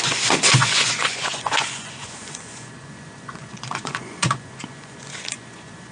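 Sheets of paper being handled and shuffled at a desk: a quick run of rustles and taps over the first two seconds, then a few faint clicks.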